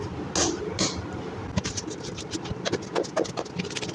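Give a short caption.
Hands pinching off soft dough in a metal bowl and patting it into balls: a run of irregular sharp slaps and clicks.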